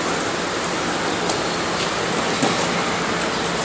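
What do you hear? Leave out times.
Steady background hiss with a faint low hum, broken by a few light clicks; later on, a sharper click or two as a car door is unlatched and swung open.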